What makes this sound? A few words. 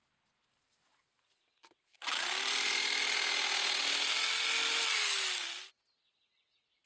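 power tool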